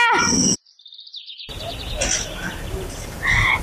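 A woman calling a boy's name loudly, once at the start and again near the end. Between the calls the sound cuts out abruptly for about a second, and during that gap comes a short, faint, high-pitched trill of quick pulses, under a second long, with outdoor background after it.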